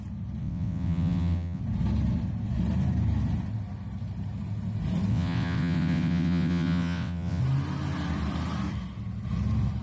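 1975 Chevrolet Caprice's 454 big-block V8 idling, then revved about four and a half seconds in, its pitch rising and falling over roughly two seconds, with a shorter blip just after. The engine is freshly tuned after a carburettor rebuild, distributor overhaul and new plug wires.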